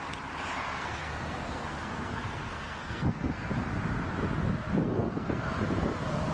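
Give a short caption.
Boeing 757 jet engines running as the airliner rolls out after a crosswind landing, a steady loud roar.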